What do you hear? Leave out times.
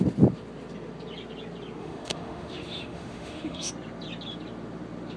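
Short, high bird chirps repeated again and again.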